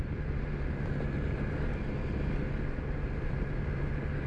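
BMW S1000XR's inline-four engine running steadily at a constant low pitch as the motorcycle cruises along, under a steady rush of wind and road noise.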